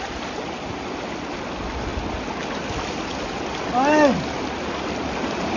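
Shallow river water flowing over stones, with splashes as a man wades in and throws the water over himself by hand. About four seconds in, a single short vocal cry rises and falls.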